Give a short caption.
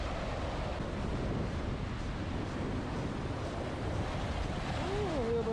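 Ocean surf washing onto a rocky shore, a steady rush of breaking waves and foaming water, with wind on the microphone.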